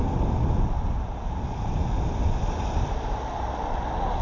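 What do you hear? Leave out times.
Wind buffeting and rushing over the microphone of a camera riding on a moving bicycle, a steady noise heaviest in the low rumble with uneven gusts.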